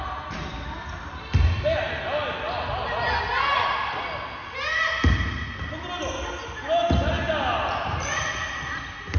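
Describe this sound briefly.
A basketball bouncing and thudding on a hardwood gym floor during play, with a few sharper thuds standing out. Players' shouts and calls echo through the large hall.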